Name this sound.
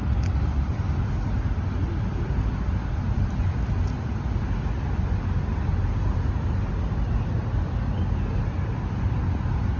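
cat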